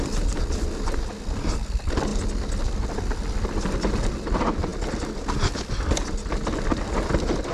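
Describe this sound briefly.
Mountain bike ridden at speed down a dirt and rock trail: steady rumbling tyre and wind noise on the bike-mounted camera, with frequent sharp knocks and rattles from the bike over bumps and roots.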